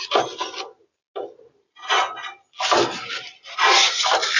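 About five rough scraping strokes, each under a second, with short gaps between them.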